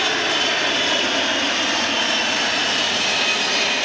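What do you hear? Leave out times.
Boeing 767 landing with its Pratt & Whitney PW4000 turbofans at low approach power as it passes low overhead. A whining jet rush builds.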